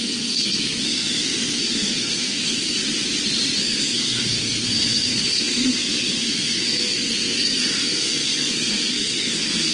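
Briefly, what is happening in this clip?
Steady high outdoor drone of insects, with a few short, high bird chirps scattered through it, singly or in quick pairs.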